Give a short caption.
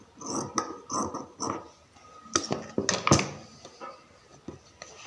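Irregular light clicks, clinks and rustles of small things and cloth being handled at a sewing table.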